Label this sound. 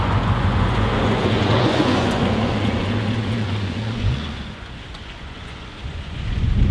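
car engine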